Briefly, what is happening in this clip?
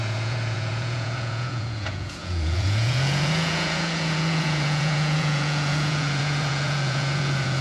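Chevy short-bed pickup's engine revving hard and held at high revs as it tries to pull out of a mud hole with the wheels spinning.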